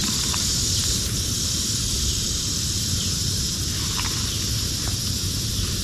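Steady insect chorus, an even high buzz that drops back about a second in, over a low steady rumble, with a few faint clicks.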